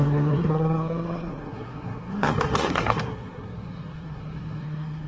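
BMW 8 Series coupe engine falling off a rev and settling into a steady drone as the car pulls away. A short burst of crackles comes about two and a half seconds in.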